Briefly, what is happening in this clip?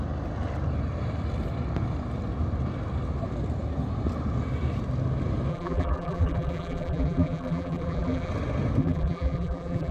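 Grumman F8F-2P Bearcat's Pratt & Whitney R-2800 radial engine running at taxi power, a steady low rumble with its propeller turning.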